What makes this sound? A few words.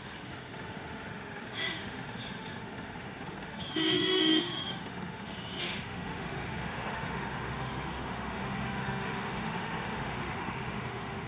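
tractor engine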